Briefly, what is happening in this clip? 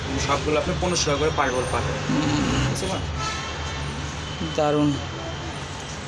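A steady low traffic rumble with people talking in the background.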